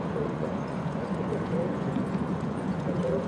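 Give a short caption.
Indistinct talking over steady outdoor ambience, with the hoofbeats of a pair of horses trotting in harness on grass.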